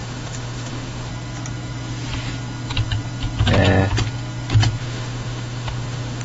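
A few scattered computer keyboard taps and mouse clicks over a faint steady low hum. A brief pitched sound comes a little past the middle.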